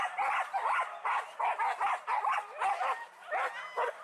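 Hunting dogs on a wild boar hunt barking in quick succession, about three barks a second with yelping rises in pitch, easing off a little near the end.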